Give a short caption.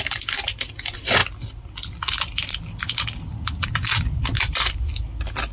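Scattered small clicks and rustles of hands handling scissors and a macrame keychain's metal clasp and ring on a wooden table.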